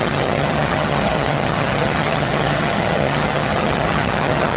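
Steady rush of wind and ocean surf, with gusts buffeting the camcorder's built-in microphone.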